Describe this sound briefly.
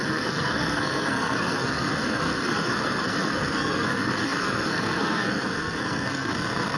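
Handheld gas torch burning steadily, a continuous even rushing hiss from its flame heating a steel screwdriver shaft.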